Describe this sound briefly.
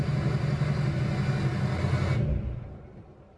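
Diesel pickup truck engine running steadily as the truck reverses up a driveway.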